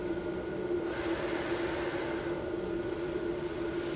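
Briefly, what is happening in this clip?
CPAP air hissing through a Fisher & Paykel Brevida nasal pillow mask at 10 cm of water pressure, over a steady low hum.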